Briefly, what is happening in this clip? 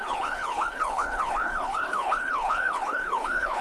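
Fire engine siren sounding a fast yelp.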